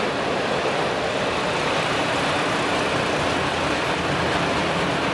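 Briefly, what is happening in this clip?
Long freight train of loaded open coal wagons rolling past on the track: a steady, even rolling noise of wheels on rail, with no distinct beats or clicks.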